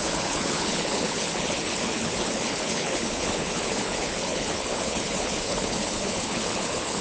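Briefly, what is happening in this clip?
Waterfall pouring down a rock face into a pool: a loud, steady rush of falling water.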